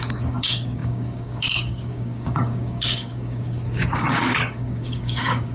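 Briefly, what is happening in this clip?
Wooden tiles of a cat's puzzle feeder clacking and sliding on the board as they are pawed and lifted, a string of sharp clicks and knocks over a low steady hum.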